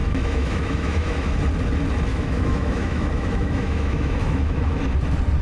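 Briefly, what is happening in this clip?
Motorcycle on the move, heard from a camera mounted on the bike or rider: a steady, loud rush of engine and road noise.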